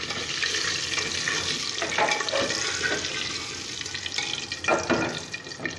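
Oil sizzling around boiled eggs frying in an aluminium pressure cooker, while a wire-mesh strainer scrapes and knocks against the pot as it scoops the eggs out, loudest about two seconds in and again around five seconds.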